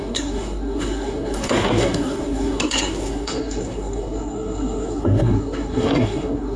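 A spoon scraping and clinking against a plate as food is scooped up, in a few short scrapes, the loudest about one and a half seconds in and two more around five to six seconds in.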